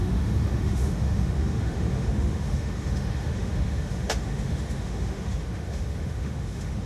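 Steady low rumble inside a running Shinkansen bullet train's passenger cabin, with a single sharp click about four and a half seconds in.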